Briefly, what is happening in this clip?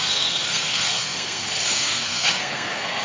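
Oxy-fuel gas cutting torch hissing as it cuts through a steel plate.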